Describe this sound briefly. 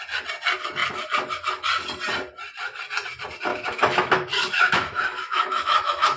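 Flat spatula scraping repeatedly against a clay tawa, working under a dosa to loosen it from the pan: a rasping scrape in long stretches, broken by short pauses.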